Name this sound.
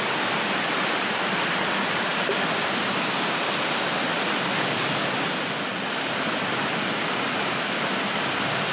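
water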